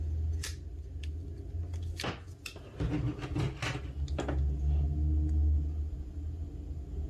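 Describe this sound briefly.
Small clicks and taps of a cutting bit being fitted into a Dremel rotary tool's collet and tightened with its collet wrench, the tool switched off, over a steady low rumble.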